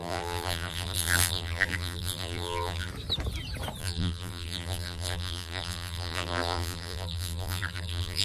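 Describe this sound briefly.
A flock of half-grown chickens calling without a break: a dense chorus of short, high-pitched cheeps mixed with clucks.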